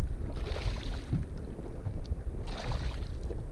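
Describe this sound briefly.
Wind buffeting the microphone with a steady low rumble over choppy lake water.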